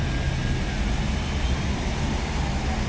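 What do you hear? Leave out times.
Street traffic on a wet road: a steady hiss of tyres on wet asphalt and the running of passing cars and trolleybuses, with a few faint gliding whines.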